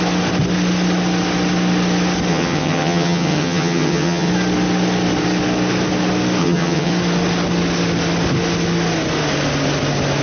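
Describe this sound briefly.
Motorboat engine running at a steady speed over the rush of water and wind.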